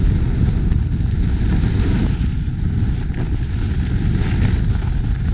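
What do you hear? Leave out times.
Wind buffeting a GoPro's microphone on a fast ski run, a heavy steady rumble.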